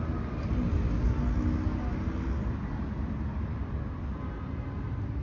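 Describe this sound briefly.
Steady city road traffic: cars and vans passing on a busy street, a continuous low rumble of engines and tyres.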